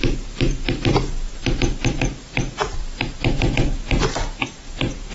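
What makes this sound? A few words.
stylus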